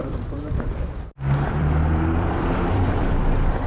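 A car's engine running close by, a steady low hum with road noise, starting abruptly about a third of the way in.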